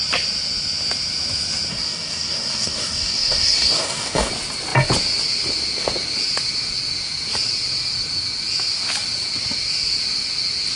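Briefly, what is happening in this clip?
Steady high-pitched chorus of forest insects, with a few sharp clicks.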